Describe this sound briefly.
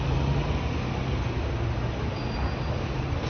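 Steady low drone of a Cessna U206 Stationair's piston engine and propeller passing overhead.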